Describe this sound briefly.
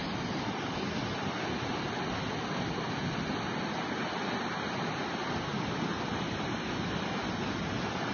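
Water pouring over a dam weir, the dam overflowing after 135 mm of rain: a loud, steady rushing of falling water.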